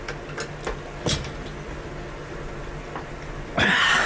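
Small screwdriver turning a tiny screw into a model car's chassis frame: a few faint, scattered ticks and clicks, with one sharper click a little over a second in, then a short rush of noise near the end.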